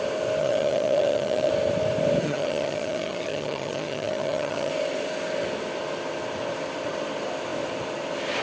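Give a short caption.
Car air-conditioning test rig running steadily: a three-phase electric motor turns the AC compressor while the evaporator blower fan blows cold air, giving a constant machine hum with a steady tone.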